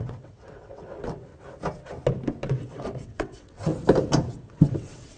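Plastic windshield cowl panel being slid and worked into place under the windshield, rubbing and scraping with scattered light clicks, louder scraping a little past the middle, and a sharp click just before the end.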